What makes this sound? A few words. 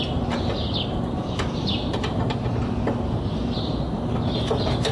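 car strut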